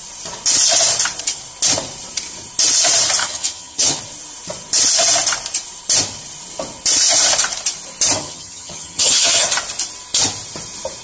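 Holis MS 500 automatic blind-slat machine running its cycle: a loud hiss of venting compressed air about once a second, alternating longer and shorter bursts, each starting with a sharp mechanical clack.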